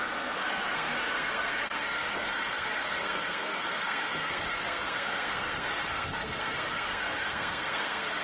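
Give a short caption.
A standing locomotive heard at close range: a steady, unbroken hiss with a running mechanical tone in it, as the engine simmers beside the train.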